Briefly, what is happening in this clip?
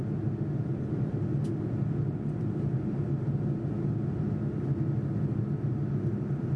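Steady cabin noise inside a Boeing 787-9 Dreamliner in the climb after takeoff: a low, even rush of engine and airflow noise with a faint steady whine above it.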